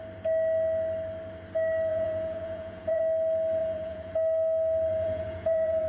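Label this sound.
crossing bell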